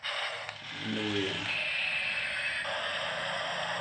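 Toy remote-control tank's small electric gear motors whirring and rattling as it drives across a tile floor. The sound drops out briefly at the start, then runs steadily, with a high whine in the middle.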